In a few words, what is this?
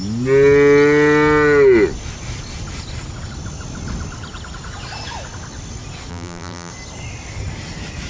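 cow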